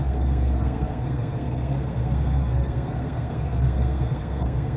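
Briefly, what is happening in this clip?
Single-car diesel railcar running, heard from inside: a steady engine drone and rail rumble.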